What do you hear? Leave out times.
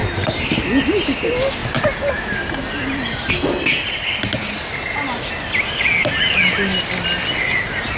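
Hammer blows driving a wooden stake into the ground.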